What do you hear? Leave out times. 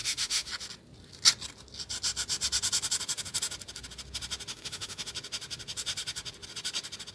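Abrasive rubbing strokes, like sanding, on a model car's parts.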